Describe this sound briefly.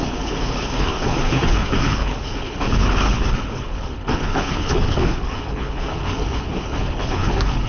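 Running noise of a moving passenger train heard from inside the carriage: a steady rumble of wheels on rails.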